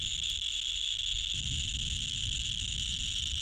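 Steady, continuous high-pitched trilling of insects such as crickets or grasshoppers, with a low rumble coming in about one and a half seconds in.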